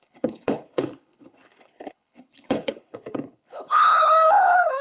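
A plastic water bottle knocking down hard a few times in quick succession, then a loud drawn-out yell from a boy starting about four seconds in.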